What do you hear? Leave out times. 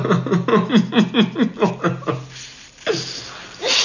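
A man laughing hard in several fits of quick, pulsing ha-ha sounds, with breathy gasps for air between them.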